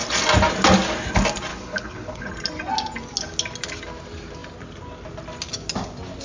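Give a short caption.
Kitchen faucet's pull-out sprayer running into a stainless sink, water splashing as a dog's head collar is rinsed under it by hand.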